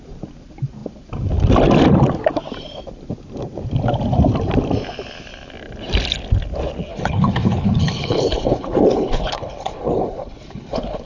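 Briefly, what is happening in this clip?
A diver breathing underwater through a regulator.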